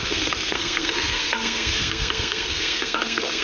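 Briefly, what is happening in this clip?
Chopped red onions frying and sizzling in a metal pot on a gas camping burner, stirred with a wooden spoon that scrapes and knocks against the pot in scattered clicks over a steady hiss.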